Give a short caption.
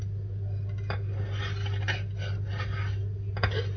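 Knife cutting through a dense fruit cake, with faint scrapes and a few clinks of the blade against the plate.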